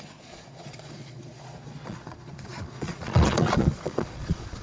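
A Tesla Model S door is opened from inside as someone climbs out. Rustling and handling noise build up, then a cluster of sharp clunks and knocks comes about three and a half seconds in, with a few smaller clicks after.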